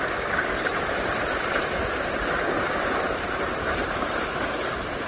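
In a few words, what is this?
skis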